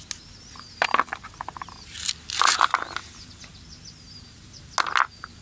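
Rock specimens knocking and clicking against each other as they are handled and set down among a pile of stones: scattered knocks, a short rattle, and two sharp clicks near the end. Birds chirp faintly in the background.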